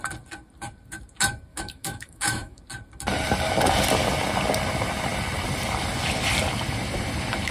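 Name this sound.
food preparation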